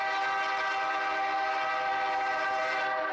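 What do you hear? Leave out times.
Air horn of a CSX GE ES44AH diesel locomotive sounding a loud multi-note chord as the train nears a grade crossing.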